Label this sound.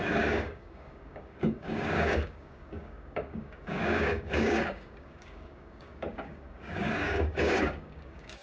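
hand plane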